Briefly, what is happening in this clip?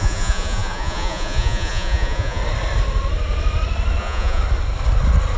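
Electric RC cars running: brushless motors whining, the pitch gliding up and down with the throttle, over a steady low rumble.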